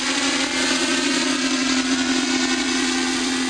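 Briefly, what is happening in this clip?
Paramotor's small backpack engine and caged propeller droning as it flies overhead.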